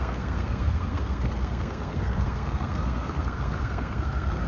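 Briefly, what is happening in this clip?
Steady heavy rain falling on an umbrella over the low rumble of city traffic.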